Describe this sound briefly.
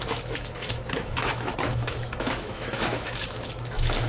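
Foil trading-card pack wrapper crinkling and tearing as it is opened by hand and a card is drawn out, in irregular rustles and crackles, over a low steady hum.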